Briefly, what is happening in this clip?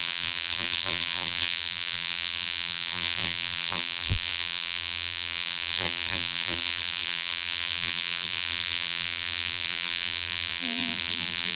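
Chopped onions and garlic sizzling in oil in a metal frying pan. The sizzle swells and dips.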